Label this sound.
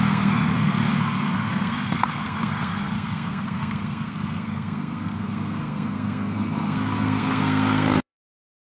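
go-kart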